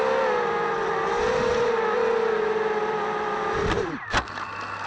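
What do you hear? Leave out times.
Drone's electric motors and propellers whining steadily, the pitch wavering slightly.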